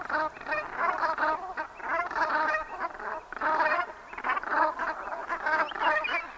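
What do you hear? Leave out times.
A flock of brent geese calling.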